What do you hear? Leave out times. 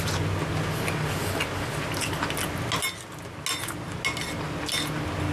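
Metal spoon clinking and scraping against a ceramic bowl of half-boiled eggs in soy sauce, about six sharp clinks spread through, over a steady low hum.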